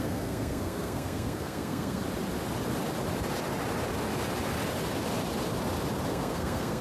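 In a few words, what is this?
ocean waves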